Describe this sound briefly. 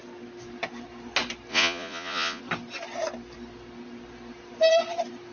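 Kitchen handling of a plate: a few light clicks and knocks.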